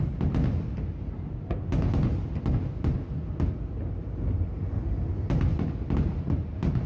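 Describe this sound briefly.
Aerial fireworks shells bursting in quick succession: many sharp bangs, some close together in pairs and clusters.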